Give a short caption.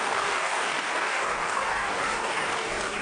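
Audience applauding.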